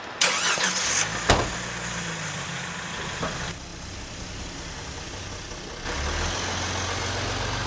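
A car door shuts with a sharp knock about one and a half seconds in. A minivan's engine then runs steadily and grows louder about six and a half seconds in.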